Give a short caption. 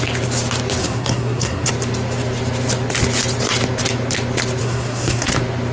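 A deck of oracle cards being shuffled in the hands: irregular runs of quick card snaps and flicks, over a steady low hum.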